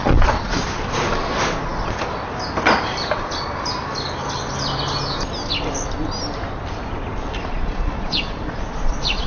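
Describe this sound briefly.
Small birds chirping and singing over and over, with a few sharp knocks and thuds as things are set down.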